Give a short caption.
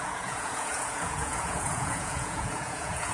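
Steady downpour of rain mixed with small hail falling on a wet, puddled concrete yard, an even hiss with no let-up.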